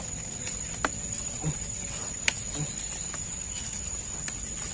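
Steady high-pitched insect drone, cricket-like, from the creekside vegetation. A few sharp isolated clicks cut through it, the loudest about halfway, and there are two short low calls.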